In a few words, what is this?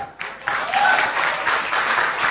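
audience applause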